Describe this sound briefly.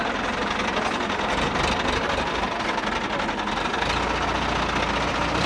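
Diesel engine of a Hydra pick-and-carry crane running steadily.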